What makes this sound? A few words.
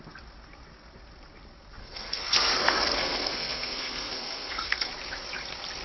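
frying oil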